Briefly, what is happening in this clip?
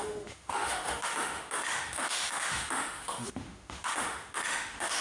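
Table tennis rally: a plastic ball pocking quickly back and forth off the bats and the table, one bat faced with Hallmark Illusion SP short-pips rubber. The clicks run steadily.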